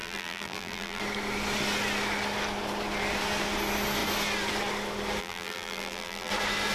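Jeep Wrangler Rubicon JKU engine running at a steady low speed, a constant hum with no revving, as the Jeep crawls over a rock ledge.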